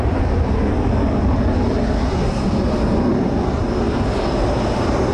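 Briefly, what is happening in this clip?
F-16 Fighting Falcon's single turbofan jet engine during a display manoeuvre: a loud, steady, deep rumble of jet noise.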